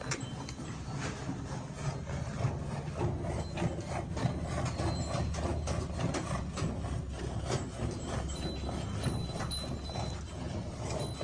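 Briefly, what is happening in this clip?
Cow being milked by hand: rhythmic squirts of milk into a bucket.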